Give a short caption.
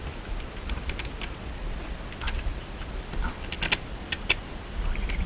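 Raccoon's claws clicking and scraping on a hard plastic lid as it grips the edge and reaches across: scattered light ticks.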